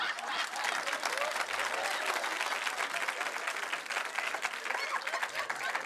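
Studio audience applauding: a dense, steady patter of many hands clapping, with some laughter mixed in.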